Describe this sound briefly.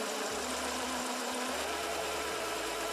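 Power drill with a 54 mm hole saw cutting through the wall of a 110 mm PVC soil pipe, running steadily under load.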